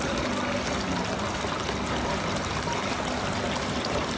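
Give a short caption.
Water from a small decorative rock fountain pouring off its spout and splashing steadily into the basin below.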